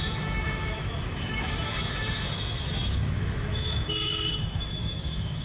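Busy street traffic noise with a vehicle horn honking once, briefly, about four seconds in, the loudest sound.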